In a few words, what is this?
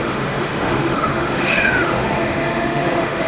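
cat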